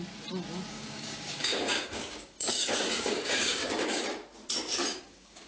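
Dishes and cutlery clattering and clinking as they are handled at a kitchen counter, a busy run of clinks and knocks starting about two seconds in.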